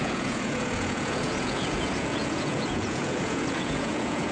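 Automated side-loader garbage truck's engine running steadily while its mechanical arm lifts and tips a wheelie bin into the hopper.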